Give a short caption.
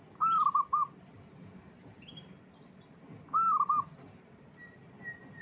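Zebra dove (perkutut) cooing.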